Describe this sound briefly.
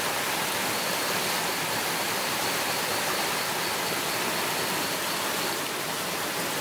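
Steady rushing of running water, like a stream flowing.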